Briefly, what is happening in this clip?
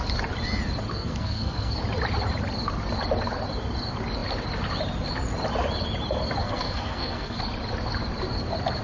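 A boat under way on the river: a steady low rumble, with a faint steady high whine and scattered short chirps and clicks over it.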